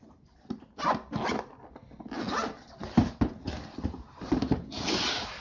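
Zipper of a hard-shell action-camera case being pulled open in a series of quick, uneven pulls.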